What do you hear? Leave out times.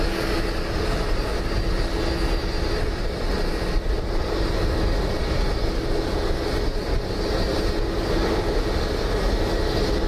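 Airbus A321-231's twin IAE V2500 turbofan engines running at low taxi power as the airliner taxis close by: a steady jet whine and rumble with several held tones.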